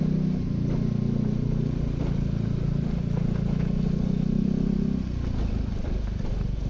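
Motorcycle engine running steadily; about five seconds in its note changes as the higher part of the sound drops away, leaving a lower hum.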